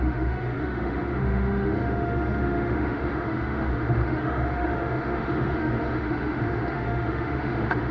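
BMW M2 driven on a wet race track: its engine runs fairly steadily under a haze of road and tyre noise.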